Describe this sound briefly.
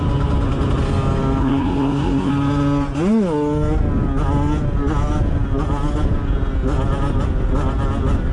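KTM 125 EXC two-stroke single-cylinder engine running hard as the motorcycle is ridden, holding steady high revs for long stretches.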